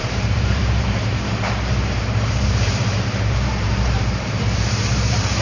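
Steady low machine hum under a constant background roar of noise in a busy drag-racing pit area. A hiss grows louder about five seconds in.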